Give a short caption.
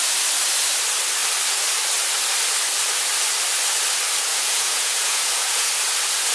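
A steady, even rushing hiss with no breaks or single events, strongest in the high end.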